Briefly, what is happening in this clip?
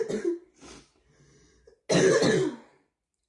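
A young man coughing hard and clearing his throat.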